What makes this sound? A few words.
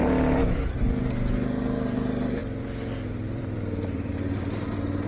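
motorcycle engine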